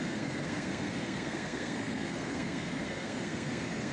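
Portable butane cartridge stove burning on a high flame, giving a steady rushing hiss.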